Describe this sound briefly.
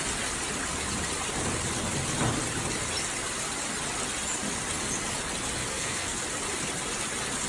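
Steady rush of running water.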